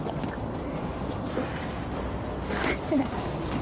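A horse eating soaked feed from a plastic bowl. A high hiss lasting just over a second starts about one and a half seconds in.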